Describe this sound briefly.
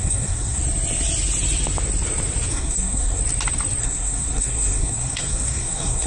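Water lily stems being peeled and cut by hand on a boti blade.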